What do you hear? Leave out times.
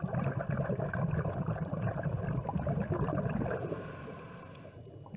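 Scuba regulator breathing underwater.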